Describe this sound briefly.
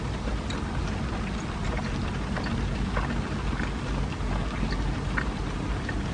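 Rain pattering on a car's roof and windows, heard from inside the cabin: a steady soft hiss with scattered light ticks of drops.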